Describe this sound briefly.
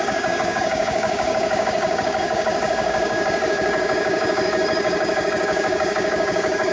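GX Pump CS3 portable high-pressure air compressor running steadily, its electric piston pump beating at a fast, even rhythm with a steady hum. It is filling an HPA air tank.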